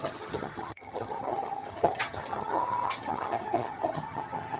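Chickens clucking, with a sharp knock about one and a half seconds in.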